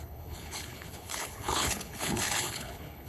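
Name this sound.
footsteps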